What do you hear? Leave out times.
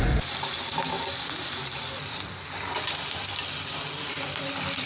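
Washed, slit green chillies deep-frying in hot oil in a kadhai, sizzling and crackling.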